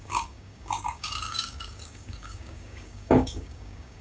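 Soft swallowing sounds from drinking orange juice, then a drinking glass set down on the table with one sharp knock about three seconds in.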